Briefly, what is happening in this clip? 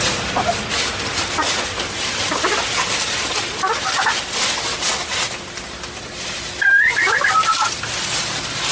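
Chickens clucking softly on and off.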